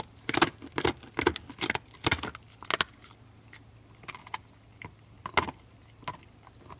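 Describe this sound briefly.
A pit bull chewing on a big beef bone: irregular sharp crunches and cracks of teeth on bone.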